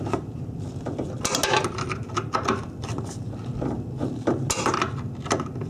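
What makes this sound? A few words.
wrench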